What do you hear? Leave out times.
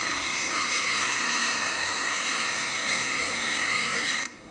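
Bench grinder's abrasive wheel grinding off a corner of a Cummins truck ECM's cast aluminium housing, cutting through the sealed case so it can be opened: a loud, steady grinding screech over the motor's hum.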